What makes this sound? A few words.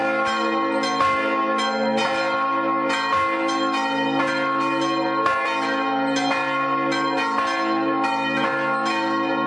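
church bell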